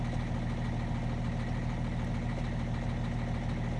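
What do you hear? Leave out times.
Caterpillar 3176B inline-six diesel in a semi truck idling steadily through its chrome stacks after a cold start.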